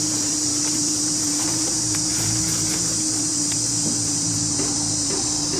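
Steady, high-pitched chorus of forest insects, with a faint low steady hum underneath.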